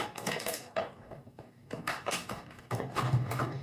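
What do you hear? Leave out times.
Clear plastic packaging of a beauty blender sponge being handled.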